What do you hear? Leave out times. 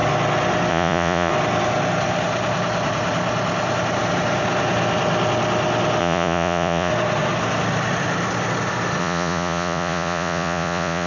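John Deere 6215R tractor's six-cylinder diesel engine idling steadily.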